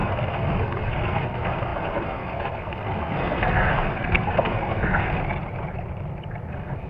Isle of Mull, UK - Elderberry Tree
I sat under this tree in a comfortable chair for most of my visit to Mull overlooking the loch. As the weather changed throughout the day and night I made recordings of the environment. The tide came in and out various winds arrived along with all the birds and animals visiting the shore. To the left of me were a line of pine trees that sang even with the slightest of breezes, and to the left was a hillside with a series of small waterfalls running down its slope. I became aware of the sounds the branches of the tree were making in the various winds and used a pair of contact mics to make the recording. Sony M10.
Scotland, United Kingdom